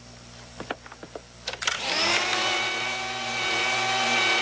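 A few light knocks, then an upright vacuum cleaner is switched on about two seconds in. Its motor spins up quickly and runs with a steady whine.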